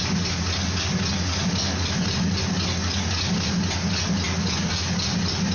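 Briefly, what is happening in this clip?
1953 Ford Golden Jubilee tractor's four-cylinder gasoline engine idling steadily through vertical exhaust stacks, still cold and not yet warmed up to temperature.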